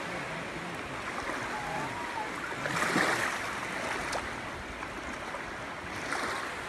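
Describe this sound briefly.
Small waves lapping at the shore of a calm sea.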